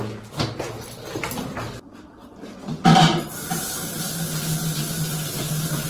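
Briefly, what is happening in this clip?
An apartment door being worked.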